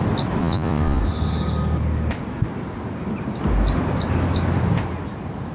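A small songbird singing two short phrases, each a quick run of about five or six high notes sliding downward, about four seconds apart.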